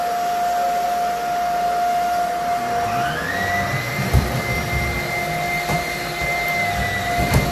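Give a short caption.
Upright vacuum cleaner running with a steady motor whine.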